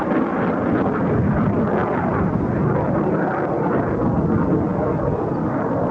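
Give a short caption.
Lance missile's rocket motor heard in flight after launch.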